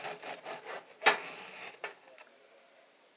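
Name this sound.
bread knife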